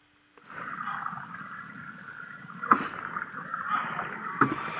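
Two sharp knocks of a stick on a feed bucket, about a second and a half apart, tapping to call geese to their feed, over a steady noisy hiss.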